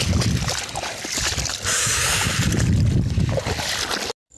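Wind buffeting the microphone with a loud, irregular low rumble, and a stretch of hissing rustle in the middle. It cuts off suddenly near the end.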